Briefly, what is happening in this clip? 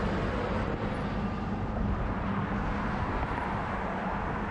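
Steady noise of a moving vehicle: an even, dense rush with a low hum underneath, unbroken throughout.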